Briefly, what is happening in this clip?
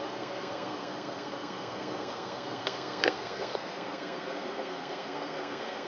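Room air conditioner running with a steady hiss and faint hum.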